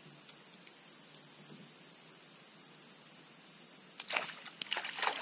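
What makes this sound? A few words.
fish splash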